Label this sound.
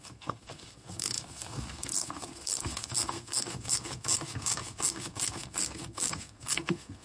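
ratchet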